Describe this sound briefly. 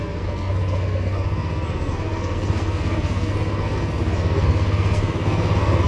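Small truck with an aerial work platform driving slowly up and past.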